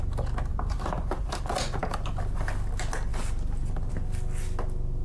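Light clicks and rustling of hands unpacking and handling a new aftermarket motorcycle lever, busiest in the first two seconds, over a faint steady low hum.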